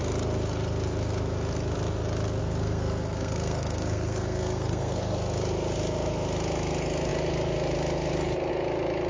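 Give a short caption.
Small boat engine running steadily under way, heard from on board.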